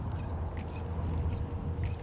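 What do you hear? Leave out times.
Steady low rumble of wind and choppy bay water on a shore-side action-camera microphone.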